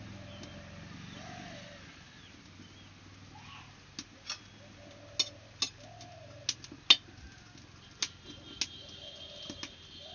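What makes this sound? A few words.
dove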